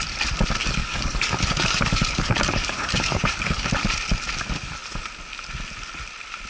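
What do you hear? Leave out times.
Mountain bike riding fast down a dirt and stone trail: the tyres crunch over the ground while the bike rattles and clicks over bumps, many sharp knocks over a steady rush of noise.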